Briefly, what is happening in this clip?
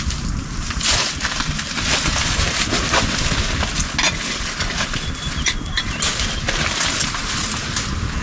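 Metal cooking pots, lids and bowls handled beside an open wood fire.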